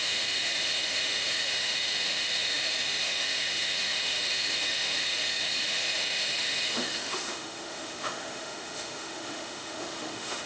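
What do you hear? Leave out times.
Hardinge T42 CNC lathe running.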